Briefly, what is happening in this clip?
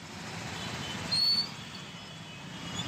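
Stop-and-go urban traffic jam: motorbike and car engines running steadily, with short horn toots scattered throughout.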